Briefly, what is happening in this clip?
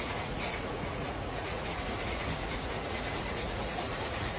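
Whole nutmeg being grated by hand over a bowl, a steady run of soft rasping strokes against the grater.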